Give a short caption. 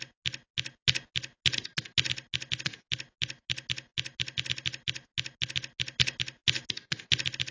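Computer keyboard typing.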